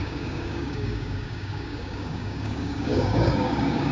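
Engines of rice combine harvesters and a tracked crawler transporter running as the machines drive onto a harvested rice field, a steady low rumble that grows louder about three seconds in.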